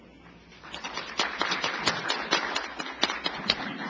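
Audience applauding, beginning about a second in and thinning out near the end.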